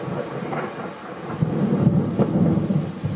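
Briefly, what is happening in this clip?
Steady rain.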